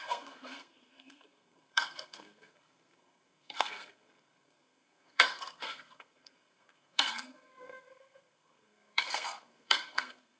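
Metal spoon scraping and clinking against a plate while gently stirring paneer cubes in a thick marinade, about seven separate strokes roughly two seconds apart.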